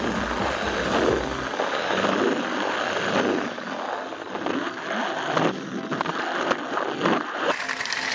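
Battery-powered TrackMaster toy train running along plastic track, its motor whirring and its wheels rattling and scraping, heard from a camera riding on the train. The sound loses its low rumble about two seconds in and changes again near the end.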